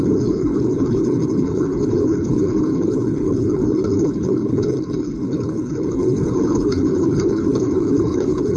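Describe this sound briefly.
Several Pure Stock race car engines running hard under racing load, a loud, steady engine sound that swells and eases a little as the cars circle the track.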